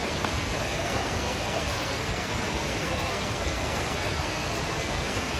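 Steady rushing noise with no distinct events.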